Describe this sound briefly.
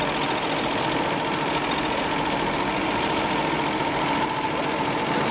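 Two-head high-speed tubular embroidery machine stitching, its needles clattering in a steady, rapid, even rhythm with a steady whine running under it.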